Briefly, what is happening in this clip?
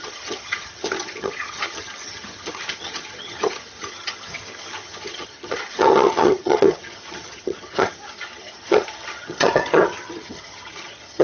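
Metal cooking pots being scrubbed with steel wool in soapy water: scraping and rubbing, small splashes, and knocks and clanks as pots are handled.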